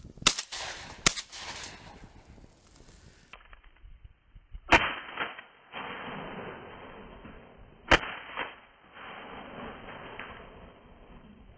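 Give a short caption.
Four shotgun shots.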